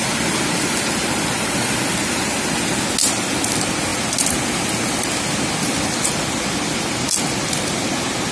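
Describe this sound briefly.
Dry sticks snapping by hand: about ten sharp, separate cracks at uneven intervals.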